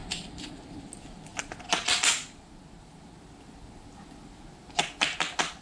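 Sharp little glassy clicks and taps from a nail polish bottle and its brush cap knocking on glass as the bottle is opened and polish is brushed onto a glass baking dish. A few faint clicks at first, a quick cluster of loud clicks about one and a half seconds in, and four more near the end.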